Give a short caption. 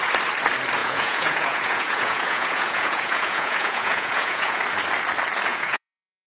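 An audience applauding steadily in a lecture hall, a dense patter of many hands clapping.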